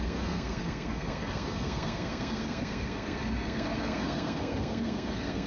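Freight train cars, open hoppers then tank cars, rolling past close by: a steady rumble and rattle of steel wheels on the rails.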